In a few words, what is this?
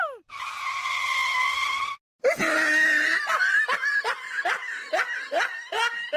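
person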